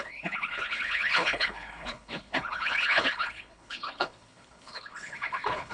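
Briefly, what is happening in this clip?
A flock of domestic grey geese honking, the calls coming in three overlapping bouts with short lulls between them.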